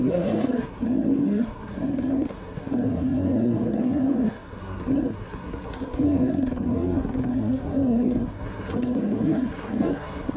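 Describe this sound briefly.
Off-road dirt bike engine heard from the rider's camera at race pace.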